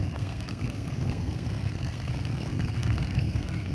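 Heavy rain falling steadily, over a constant low rumble, with a few sharp drops hitting close by.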